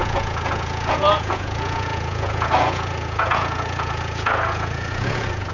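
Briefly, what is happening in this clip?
Komatsu FD20 diesel forklift engine running at a steady idle.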